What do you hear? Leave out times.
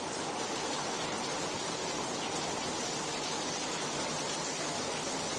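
Rushing floodwater.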